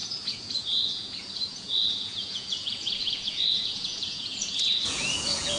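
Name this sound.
birds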